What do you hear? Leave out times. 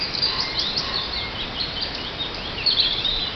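Wild songbirds singing in several bouts of quick, high, varied chirping phrases separated by short pauses, over a faint steady hiss.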